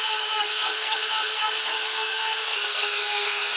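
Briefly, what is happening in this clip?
Angle grinder with a sanding disc running at a steady whine as it sands along a wooden rod, with the hiss of abrasive on wood.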